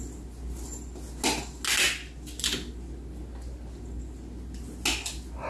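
A kitchen knife cutting pieces of raw cassava root held in the hand: a few short, sharp cuts with quiet between them.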